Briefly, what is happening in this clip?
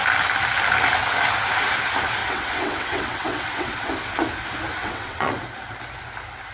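Coarsely ground onion sizzling as it hits hot oil in a kadhai.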